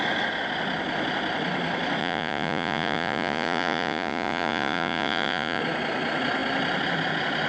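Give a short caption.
Radio-controlled model fire trucks running with a steady diesel truck engine sound from their sound modules, over the busy background noise of a large hall.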